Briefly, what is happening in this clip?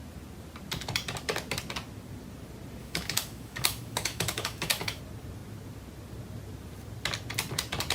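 Pen writing on a stack of paper: faint scratchy strokes and taps of the tip, coming in short bursts of quick strokes with pauses between them.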